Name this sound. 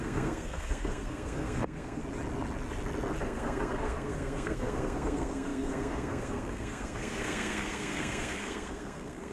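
vehicle engine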